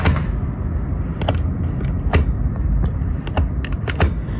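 Irregular sharp clicks and ticks from a Suzuki Bandit 600's carburettor throttle linkage as the throttle is worked by hand with the engine not running. The throttle return is catching, which turns out to be a bent-round Jubilee clip on a fuel hose rubbing against it.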